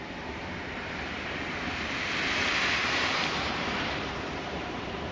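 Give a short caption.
Tram moving nearby.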